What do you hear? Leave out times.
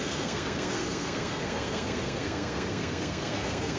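Freight train's tank cars and covered hoppers rolling past close by: steady noise of steel wheels on the rails.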